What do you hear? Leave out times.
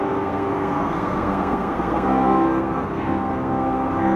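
Live amplified concert sound heard from a distance in the open air: slow sustained sung and piano notes of a ballad, half buried under a steady wash of background noise.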